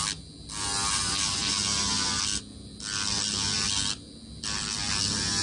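Electric nail file (e-file) running, its white bit grinding lifted nail product off a fingernail. A steady motor hum sits under a high hissing grind that breaks off briefly three times.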